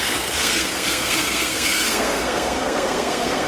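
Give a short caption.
1:10-scale RC drift cars sliding around the track: a steady hiss of hard drift tyres on the smooth floor.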